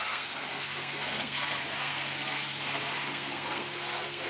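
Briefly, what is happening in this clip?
High-pressure rinse water from a self-service car wash lance spraying onto a car's bodywork, a steady hiss over the steady hum of the wash bay's pump.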